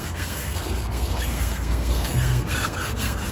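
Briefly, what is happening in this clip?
Brush scrubbing back and forth over a shampoo-lathered tyre sidewall and wheel: a continuous scratchy rubbing made of many short, irregular strokes.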